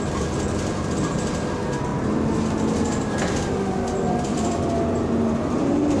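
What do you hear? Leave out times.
Engine and radiator cooling fan of Go-Ahead London bus E266 running, heard from inside the passenger saloon while the bus is moving: a steady drone with a thin high whine.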